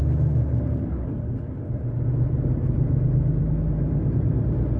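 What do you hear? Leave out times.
Low, steady drone of a vehicle's engine and tyres, heard from inside the cab while driving along a motorway; the engine note shifts a few times.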